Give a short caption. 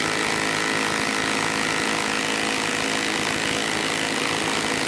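Milwaukee M18 2960-20 impact wrench hammering steadily as it drives an 8-inch lag screw into a wooden stump. Its anvil strikes almost every time without skipping.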